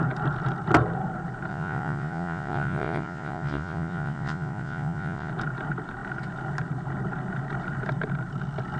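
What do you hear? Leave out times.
Fat bike riding noise: a steady low drone of tyres and drivetrain, with scattered clicks and rattles.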